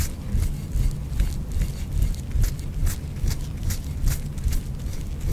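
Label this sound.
scraping tool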